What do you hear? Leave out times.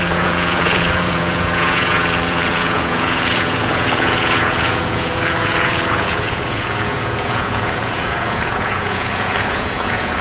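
An engine running steadily, a low drone of several even tones with a hiss over it.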